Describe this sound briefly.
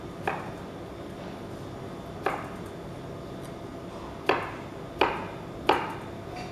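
Chef's knife dicing musk melon on a plastic cutting board: nine sharp chops at uneven intervals, the last four coming faster, over a steady faint hum.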